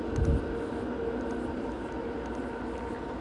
Soundscapes > Urban
Audio of tram passing by. Location is Tampere, Hervanta. Recorded in winter 2025. No snow, wet roads, not windy. Recorded with iPhone 13 mini, using in-built voice memo app.
tampere, tram, vehicle